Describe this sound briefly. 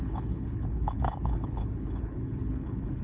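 Steady road and engine rumble heard from inside a moving car, with scattered light clicks and knocks.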